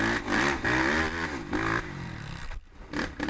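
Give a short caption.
Dirt bike engine ridden hard on a rough trail, its note climbing in pitch again and again as the rider accelerates through the gears, dipping briefly each time the throttle is shut. Wind rushes over the microphone and the bike clatters over the bumps.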